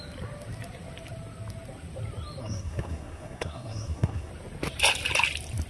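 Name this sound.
fish splash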